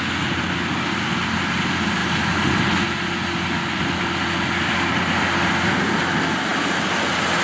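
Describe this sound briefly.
John Deere 9510RT track tractor's diesel engine running steadily under load as it pulls a Great Plains Turbo Chopper vertical tillage tool through corn stubble.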